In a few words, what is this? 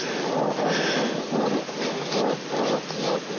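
footsteps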